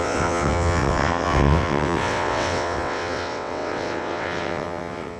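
Engines of a large aircraft passing low overhead. The roar swells to its loudest about one and a half seconds in, then fades steadily as the plane flies away.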